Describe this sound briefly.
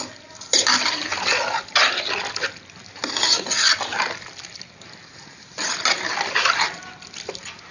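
Slotted metal spoon stirring and scraping wet raw minced meat and onions in a metal wok, with sharp taps of the spoon against the pan.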